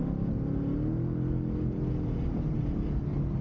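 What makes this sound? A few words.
car engine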